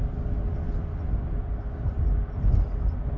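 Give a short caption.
Road noise inside a moving car's cabin.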